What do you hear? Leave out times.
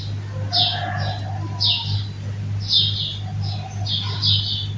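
Bulbul calling.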